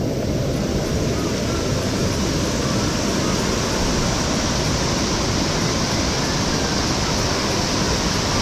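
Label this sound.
waterfall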